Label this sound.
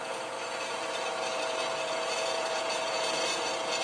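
drill press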